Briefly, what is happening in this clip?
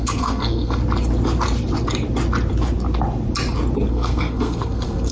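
Close-miked chewing of a mouthful of burrito bowl with lettuce, rice and chicken: a steady run of wet mouth clicks and crunching.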